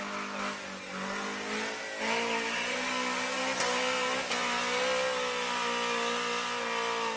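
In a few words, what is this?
off-road vehicle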